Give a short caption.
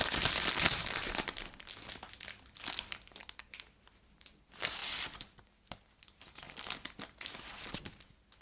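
Clear plastic bag around a stack of paper instruction manuals crinkling as it is handled, along with rustling of folded paper leaflets, in irregular bursts.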